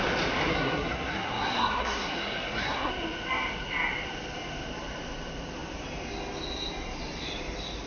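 Tokyo Metro 7000 series subway train standing at an underground platform: a steady, low hum with a few faint steady tones and occasional faint chirps over it. The last syllable of the platform announcement ends right at the start.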